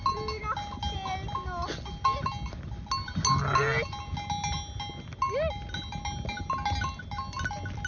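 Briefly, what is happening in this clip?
Valais Blacknose sheep bleating.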